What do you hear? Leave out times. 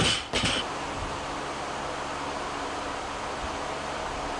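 Loaded barbell with bumper plates knocking and being set down on a lifting platform during snatch deadlifts.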